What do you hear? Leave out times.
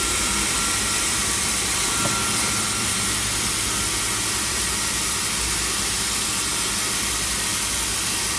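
Vertical bandsaw resawing a hardwood board as it is fed through: a steady, loud run of high hiss over a low rumble.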